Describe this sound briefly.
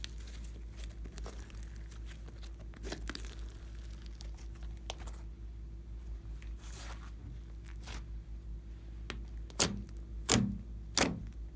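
Hands kneading, stretching and pressing fluffy slime: sharp pops and crackles as the stretched slime tears, coming in clusters.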